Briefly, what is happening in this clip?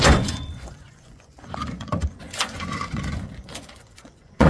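Irregular knocks and thuds of hard objects being handled and set down.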